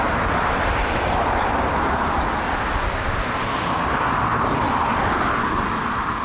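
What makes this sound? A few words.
vehicle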